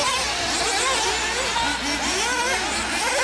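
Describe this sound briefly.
Several radio-controlled 4x4 buggies racing together, their motors whining up and down in pitch as they accelerate and brake round the track.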